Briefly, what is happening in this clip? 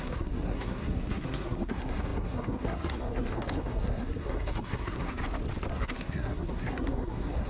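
Wind buffeting the camera microphone during a mountain-bike ride down a trail, with frequent small clicks and rattles from the bike over rough ground.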